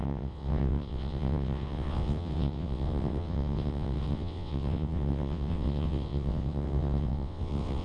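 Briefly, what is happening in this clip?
Mountain bike speeding down a dirt and gravel road: a steady low rumble of wind buffeting the microphone together with tyre and frame noise over the rough surface.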